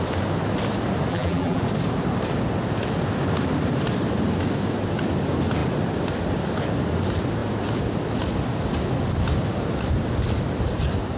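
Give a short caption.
Insects calling in a steady, unbroken high-pitched drone.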